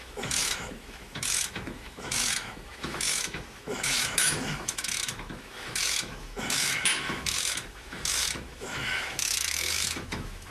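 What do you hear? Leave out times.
Hand ratchet clicking in repeated strokes as it turns a Torx bit on a long extension, backing out a Torx 50 bolt that holds a rear wheel bearing.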